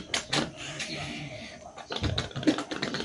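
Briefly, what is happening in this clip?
A boy imitating a tractor engine with his lips: a rapid sputtering put-put of clicks.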